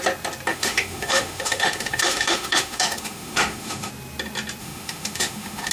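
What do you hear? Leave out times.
Irregular light clicks and taps of a plastic-housed circuit board being handled and pried with a small screwdriver as it is worked free over brass standoffs.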